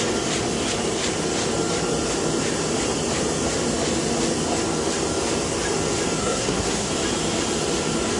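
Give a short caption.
Komori Lithrone L-426 four-colour sheetfed offset press running at speed: a steady loud mechanical clatter and hum from the feeder, gripper chains and cylinders, with a fast even ticking of the sheet cycle.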